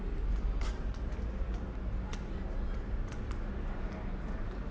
Rotovški trg, Maribor - summer night walk
Maribor, Slovenia, 27 June 2014